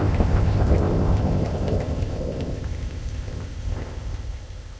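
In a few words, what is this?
thunderstorm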